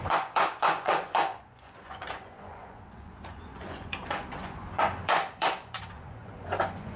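Hammer striking the steel front panel of a truck bed, knocking old body filler loose: five quick blows in about a second near the start, then three more about five seconds in.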